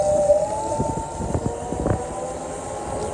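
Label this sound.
siren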